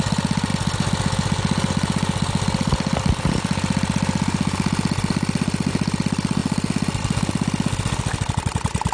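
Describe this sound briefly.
Bolens garden tractor's single-cylinder Briggs & Stratton engine running steadily on the bench with even firing pulses.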